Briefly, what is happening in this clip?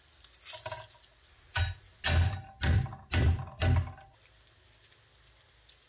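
Dry garlic skins crackling and tearing as cloves are peeled by hand, in two long stretches. Later, a cleaver chops on a wooden cutting board in two quick runs of sharp knocks, the loudest sounds.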